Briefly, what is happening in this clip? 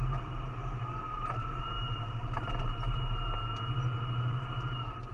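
Valtra 8550 tractor's diesel engine running steadily, heard from inside the cab as a low drone with a thin whine over it that drifts up and down in pitch.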